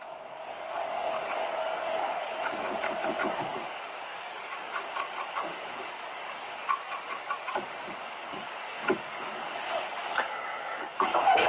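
Felt-tip permanent marker dabbing stripes onto a pinched clump of bucktail fibres, heard as a scatter of small ticks over a steady background hum. A short clatter of handling comes near the end.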